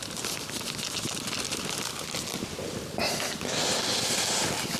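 Onions and spices sizzling and crackling in hot oil in a Dutch oven. About three seconds in, the frying gets louder and more hissing.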